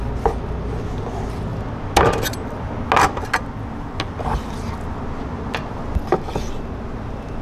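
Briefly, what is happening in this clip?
A blade chopping raw meat on a wooden cutting board.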